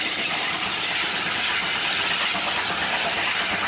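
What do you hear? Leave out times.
Steam locomotive 34052, a Bulleid light Pacific, running past with its train.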